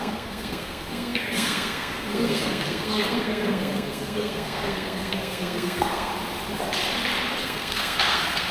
Sagatenryūji Susukinobabachō, Ukyo Ward, Kyoto, Japan - 202007051434 Fukuda Art Museum, 2F Gallery
Title: 202007051434 Fukuda Art Museum, 2F Gallery
Date: 202007051434
Recorder: Zoom F1
Microphone: Luhd PM-01Binaural
Technique: Binaural Stereo
Location: Saga-Arashiyama, Kyoto, Japan
GPS: 35.013843, 135.676228
Content: binaural, stereo, japan, arashiyama, kansai, kyoto, people, museum, fukuda, art, gallery, 2020, summer, second floor
京都府, 日本 (Japan), 5 July 2020